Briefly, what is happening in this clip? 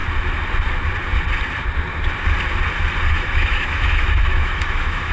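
Wind buffeting the microphone of a camera on a moving mountain bike, with a steady hiss of tyres rolling over a dirt trail and a few sharper jolts from bumps.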